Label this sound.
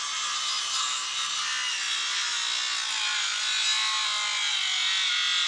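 circular saw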